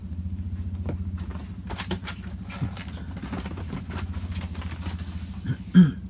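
Kittens and a cat scampering and pouncing on a bed sheet: soft pattering and rustling over a steady low hum. A short, loud pitched cry near the end.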